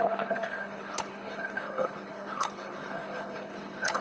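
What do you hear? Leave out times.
Computer mouse clicking: about a dozen sharp single clicks at irregular intervals, over a faint steady hum.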